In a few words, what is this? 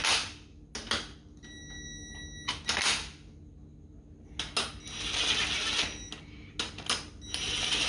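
impact driver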